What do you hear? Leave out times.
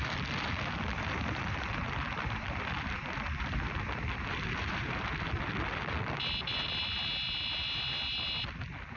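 Loud, steady rushing noise.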